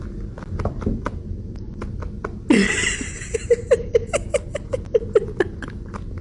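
A person laughing in short, loud, rhythmic bursts, about four a second, starting with a loud breathy outburst about three seconds in, over a steady rustle and light clicks.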